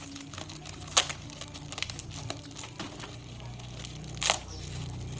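Clear plastic sleeves and bags crinkling as they are handled, with two sharper crackles, about half a second in and near the end, over a low steady hum.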